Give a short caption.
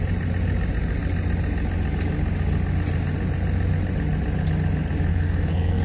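Crawler bulldozer's diesel engine running steadily, a deep continuous hum.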